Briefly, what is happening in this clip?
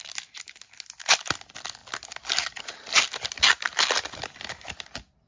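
Foil Pokémon booster pack wrapper being torn open and crinkled by hand.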